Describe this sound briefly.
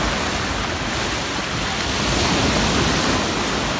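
Small surf breaking and washing up a sandy beach.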